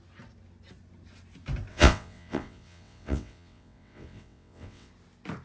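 A string of hard knocks and thumps inside a boat's cabin, like hatches or cupboard doors and steps on wooden boards. The loudest comes about one and a half seconds in, three more follow within the next second and a half, and a few fainter knocks come after.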